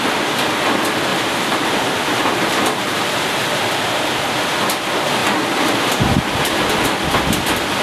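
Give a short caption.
Heavy rain pouring down steadily during a thunderstorm, an even hiss of rain on foliage and roofs.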